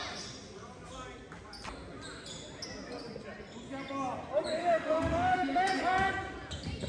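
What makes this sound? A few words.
basketball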